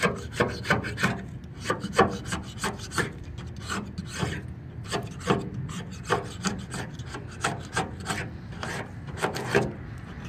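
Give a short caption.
A handheld razor-blade scraper scraping paint off a car's body panel in quick, irregular, repeated strokes.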